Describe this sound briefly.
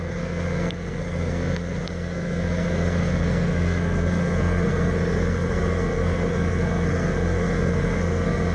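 Passenger ferry's diesel engine running steadily, heard from inside the passenger cabin.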